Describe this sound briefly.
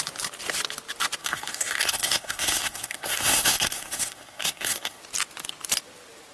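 Cardboard shipping boxes being opened by hand: packing tape ripped and crumpled kraft packing paper pulled out and handled in bursts of crackling and rustling.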